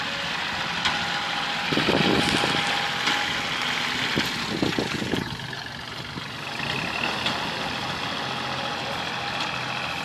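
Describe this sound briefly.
Kubota L3608 tractor's diesel engine running under load while it pushes soil with its front blade.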